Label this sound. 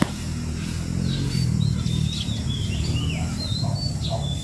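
rooster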